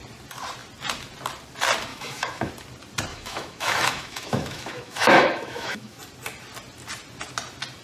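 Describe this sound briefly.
A large chef's knife cutting through a raw head of green cabbage and knocking on a wooden cutting board: a series of separate cuts and knocks.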